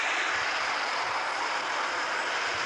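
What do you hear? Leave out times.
Steady hiss-like din of a busy covered market, with no single sound standing out and no clear voices.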